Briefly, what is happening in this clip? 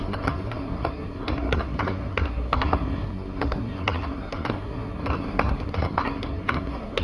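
Typing on a computer keyboard.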